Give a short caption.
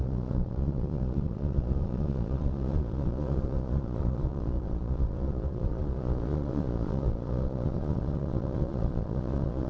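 Tunnel car wash machinery heard from inside the car cabin: a steady, loud low rumble with a hum.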